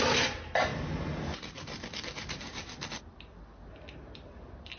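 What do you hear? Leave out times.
Handling noises of hands making toast sandwiches on plates: a few short bursts of rustling and clicking.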